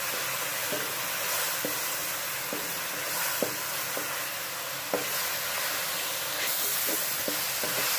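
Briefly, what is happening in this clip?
Onion, tomato and spice masala sizzling in oil in a metal karahi while a wooden spatula stirs and scrapes it, with scattered light clicks of the spatula against the pan.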